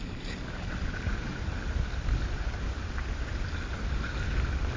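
Wind rumbling on the microphone over water lapping and splashing against a sea kayak's hull.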